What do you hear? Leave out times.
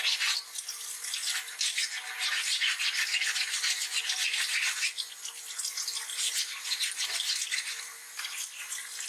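Wet-and-dry 220-grit sandpaper scrubbing back and forth against a stone dental model under a running tap, with the tap water splashing steadily.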